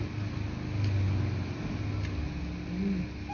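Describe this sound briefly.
Low, fluctuating rumble of a motor vehicle engine running, over a steady faint hum, with a few faint clicks.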